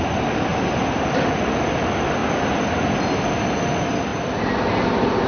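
Toyama Chiho Railway electric commuter train at the platform, making a steady train noise with a faint high-pitched whine that stops about four and a half seconds in.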